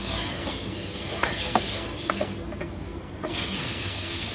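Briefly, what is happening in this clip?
Light metallic clicks and taps of head stay brackets being fitted and bolted to a dirt bike's cylinder head and frame.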